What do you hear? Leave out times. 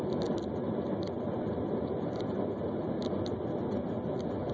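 Steady road and engine noise inside a moving car, recorded by a dashcam.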